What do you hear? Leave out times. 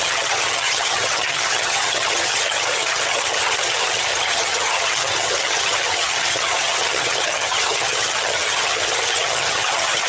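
Steady sound of running water, like a flowing stream, even and unchanging throughout.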